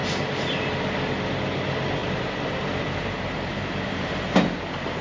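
Truck engine running steadily, with a single sharp click about four and a half seconds in.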